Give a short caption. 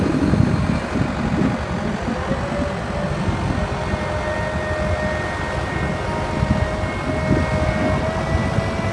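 Steady mechanical whine from a telescoping boom lift raising its platform, its pitch creeping slowly upward as the boom climbs.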